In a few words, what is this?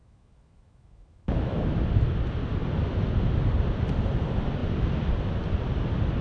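wind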